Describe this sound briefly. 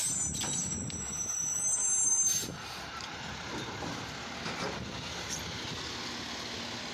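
Automated side-loader garbage truck working at the curb: its diesel engine runs and revs to drive the hydraulic arm as it lifts and empties a wheeled trash cart.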